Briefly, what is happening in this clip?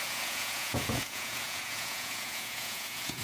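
Rice, onion and bean sprouts sizzling in a hand-hammered wok while a metal spatula scrapes and clanks against the pan as the food is stir-fried.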